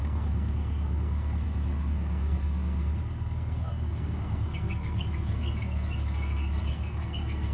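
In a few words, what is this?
crane engine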